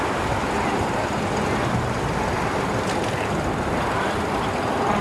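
Steady rumble of a road vehicle running, with no single event standing out.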